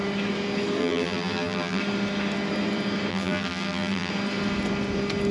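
An engine or motor spins up at the start and then runs at a steady, even pitch.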